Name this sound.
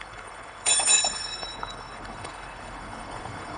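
tram bell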